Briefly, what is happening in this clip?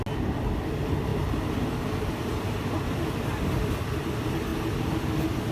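Diesel passenger train of the State Railway of Thailand running along the track, a steady rumble of wheels and carriage with a low drone, heard through an open carriage window.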